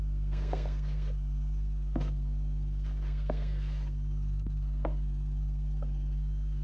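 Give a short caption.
Steady electrical hum in an old film soundtrack.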